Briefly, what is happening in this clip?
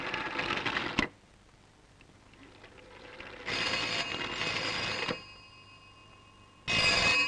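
Telephone bell ringing in bursts.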